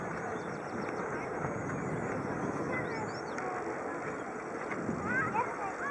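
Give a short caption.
Outdoor park ambience.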